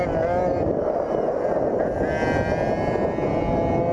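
A GoPed GSR46's small two-stroke engine running at high revs, its pitch dropping about a second in and climbing again about two seconds in as the scooter works through the corner. Wind buffets the helmet-mounted microphone underneath.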